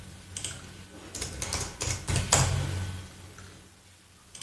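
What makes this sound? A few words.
computer keyboard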